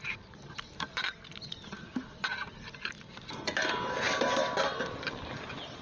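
A hand squeezing soaked tamarind in a steel bowl, with a run of small wet clicks against the metal. About three and a half seconds in, an aluminium lid clatters and rings against its pot as it is taken off.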